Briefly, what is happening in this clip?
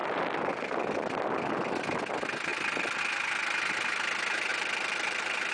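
Mitsubishi Pajero's 2.5-litre four-cylinder turbo diesel idling steadily.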